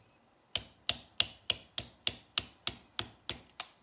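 Hammer tapping lightly and quickly on the end of a socket extension, driving a stuck, corroded battery out of an LED Mini Maglite's tube. After a brief pause there are about a dozen sharp metallic taps, roughly three a second, that stop shortly before the end.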